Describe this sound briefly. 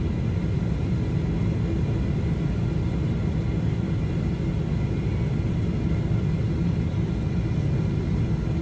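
Steady cabin rumble of a jet airliner's engines and rushing air, heard inside the cabin beside the wing during the approach to landing, with faint steady whining tones above the rumble.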